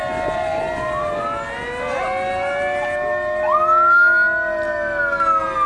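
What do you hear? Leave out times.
Several emergency-vehicle sirens wailing at once, overlapping as police cars and fire trucks drive past, their pitches rising and falling.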